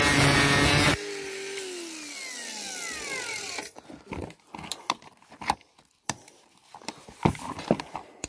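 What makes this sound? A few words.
angle grinder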